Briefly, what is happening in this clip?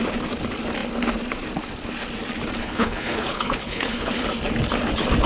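Mountain bike rolling along a dirt trail: steady tyre noise on the ground, with a few sharp knocks and rattles from the bike over bumps.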